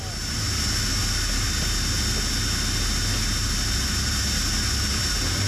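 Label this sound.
race car engine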